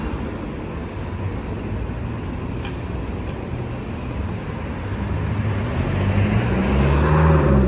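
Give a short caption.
Road traffic: cars passing close by, their engine notes rising and falling over a steady traffic hum.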